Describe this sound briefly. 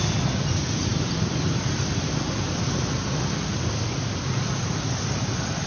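Steady, loud, low rumbling noise of wind buffeting the microphone.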